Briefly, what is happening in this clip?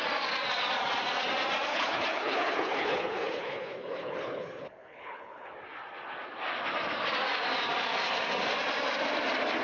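Military jet passing low overhead again and again.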